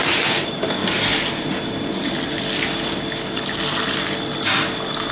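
Boiling water poured in a steady stream into an instant-noodle cup, filling it over the dry noodles, with a few louder splashing swells.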